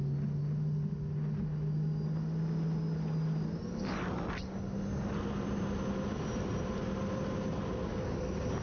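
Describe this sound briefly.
Sea-Doo RXP-X 300 jet ski's supercharged three-cylinder engine running at a steady cruise, its pitch stepping up and down as the throttle is eased and opened.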